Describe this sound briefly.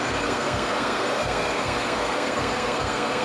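RevAir reverse-air dryer (a suction hair dryer) switched on at airspeed setting 2 and high heat.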